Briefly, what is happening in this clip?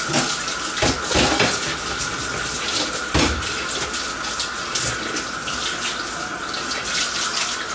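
Peas-and-egg frittata sizzling and crackling in a frying pan on the hob, with scattered light clicks.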